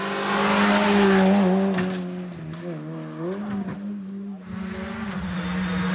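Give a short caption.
Rally car engine at hard throttle, rising and falling in three loud swells as it accelerates out of corners and shifts gear.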